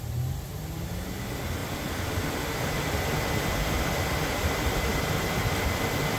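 1999–2004 Jeep Grand Cherokee WJ electric radiator cooling fan, just installed and powered on test leads, spinning up with a rising hum in the first second and then running steadily with a rush of air. A faint high whine sets in about two seconds in. The fan is running smoothly.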